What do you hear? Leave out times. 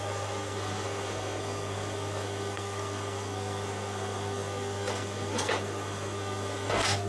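Electric overlock sewing machine running with a steady low hum.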